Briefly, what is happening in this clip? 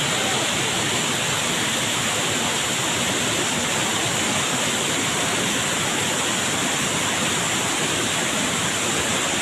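Steady rush of a waterfall plunging into a gorge pool.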